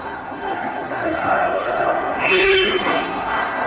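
Indistinct voices shouting and calling out at a fight, with one louder, drawn-out shout about two and a half seconds in.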